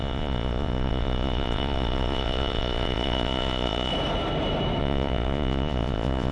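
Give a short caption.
Freight train of loaded hopper wagons behind Class 66 diesel locomotives rolling slowly past on curved track, its wheels squealing in steady high tones over the rumble of the wagons.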